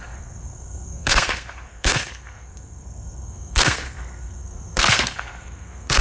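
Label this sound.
rifle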